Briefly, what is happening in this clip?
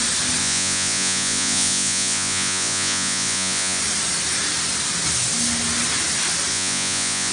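Spray gun spraying top coat onto oak kitchen cabinets: a steady hiss of air and finish that starts suddenly and holds at one level.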